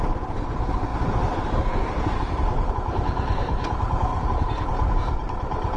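Royal Enfield Himalayan motorcycle being ridden at road speed: the engine running steadily under loud, fluttering wind rush on the action camera's microphone.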